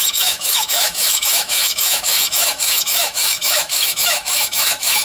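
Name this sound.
hacksaw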